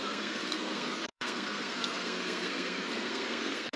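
Steady, even hiss of background room noise, broken by a moment of dead silence just over a second in and a short dropout near the end, where the recording cuts.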